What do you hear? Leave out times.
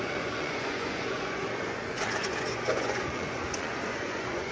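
Shark Navigator Anti-Allergen upright vacuum cleaner running steadily with a faint high whine while it is used on carpet.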